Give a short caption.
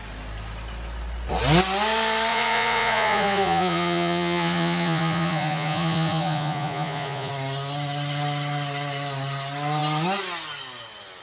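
A heavy thump as a cut section of teak trunk hits the ground.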